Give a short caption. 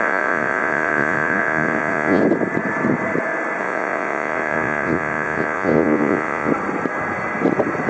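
Boeing 747-400's four Pratt & Whitney PW4056 turbofans running at low thrust as the jet taxis, a steady high whine over a broad rumble that swells unevenly in gusts.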